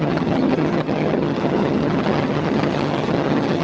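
Steady wind rushing over the microphone of a moving motorcycle, with engine and road noise underneath.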